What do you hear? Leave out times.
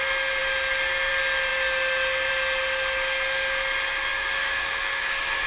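Dremel rotary tool running at speed with a steady high whine, its grinding-stone bit shaving excess plastic from an airsoft piston head.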